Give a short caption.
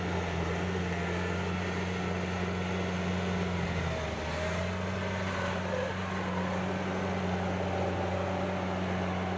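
Engine of a tracked rotary tiller running steadily under load while its rotor churns through a flooded rice paddy.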